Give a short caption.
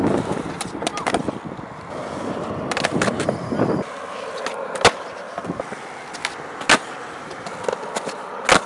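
Skateboard on smooth concrete: wheels rolling, broken by sharp pops and clacks of the board snapping and landing during flatground tricks.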